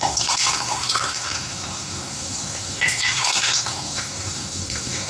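Rose milk sarbath with ice being poured back and forth between a glass and a plastic mug to mix it. There are two bursts of splashing and ice cubes clinking, each about a second long: the first just after the start, the second about three seconds in.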